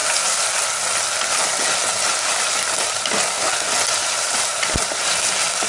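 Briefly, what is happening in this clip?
Chopped onions and ginger-garlic paste sizzling in hot sesame oil in an earthenware pot, with a spatula scraping and stirring them.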